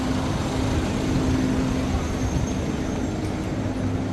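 Fiat Ducato van's engine idling, a steady low hum that fades out about three and a half seconds in.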